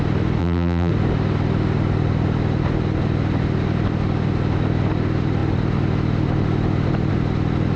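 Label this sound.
motorcycle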